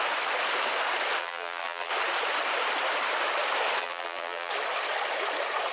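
A small rocky brook rushing steadily, an even hiss of running water that drops slightly in loudness about four seconds in.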